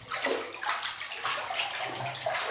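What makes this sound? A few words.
running water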